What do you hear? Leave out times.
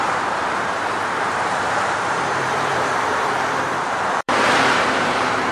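Passenger train coaches rolling past close by: a steady rumble and rattle of wheels on the rails.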